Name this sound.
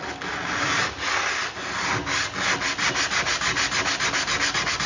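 hand sanding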